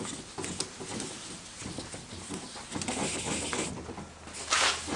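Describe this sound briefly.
Wet sandpaper on a hand sanding pad scrubbed back and forth over a wet, sealed fibreglass body-panel plug: a rasping hiss with short strokes and a few knocks, pausing briefly now and then.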